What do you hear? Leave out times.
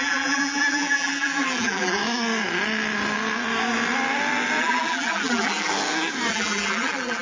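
Several radio-controlled racing trucks' motors whining, several at once, the pitch climbing and dropping over and over as they accelerate and slow round the track.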